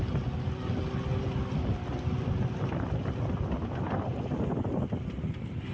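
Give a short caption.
Motorboat engine running steadily under way, with wind buffeting the microphone.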